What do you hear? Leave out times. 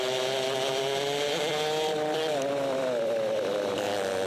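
Two-stroke racing kart engine heard onboard at racing speed, its revs rising and falling through the corners.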